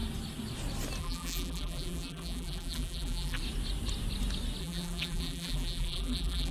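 A high chirp repeated about four to five times a second from an animal in the surroundings, over a low steady rumble. A few sharp clicks of a metal spoon against a ceramic bowl as she eats.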